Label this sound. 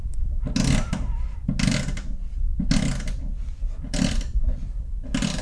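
ratchet wrench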